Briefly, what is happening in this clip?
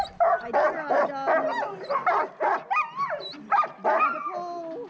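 A yard full of sled dogs barking, yipping and whining all at once, with many cries sliding up and down in pitch. This is the excited clamour of dogs wound up and eager to run before a sled outing.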